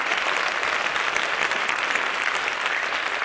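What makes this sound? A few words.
audience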